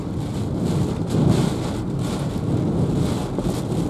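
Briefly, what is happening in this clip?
Heavy typhoon rain and gusting wind beating on a moving car, over a steady low rumble of the car on the flooded road. The hiss of the rain swells and fades in irregular gusts.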